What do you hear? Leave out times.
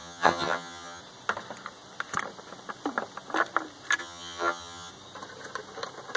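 Irregular clicks and knocks of metal parts as a chainsaw clamped in a Granberg Alaska chainsaw mill is handled and adjusted by hand.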